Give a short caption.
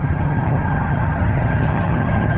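Boeing 737-800's CFM56 jet engines on final approach.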